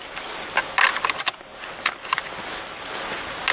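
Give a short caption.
Irregular sharp metallic clicks and clinks of a brass rifle cartridge being handled and set into the open action of a Blaser rifle.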